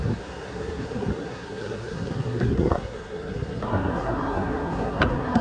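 Golden Gate Bridge humming in high wind: one steady, held, mid-pitched tone over gusts of wind on the microphone. The hum is put down to wind across the newly installed railings. About four seconds in, it gives way to the rushing road and wind noise of a car crossing the bridge.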